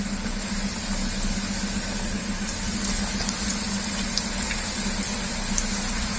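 Pieces of wheat-flour and Malabar spinach dough deep-frying in hot coconut oil: a steady sizzle with a few faint ticks as pieces drop in, over a low steady hum.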